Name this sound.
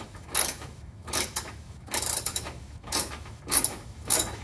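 ratchet wrench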